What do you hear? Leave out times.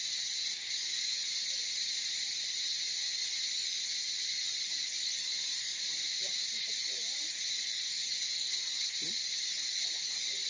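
Steady, high-pitched chorus of forest insects, droning without a break.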